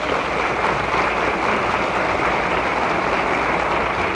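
Audience applauding, a dense steady clapping that swells up just before and holds.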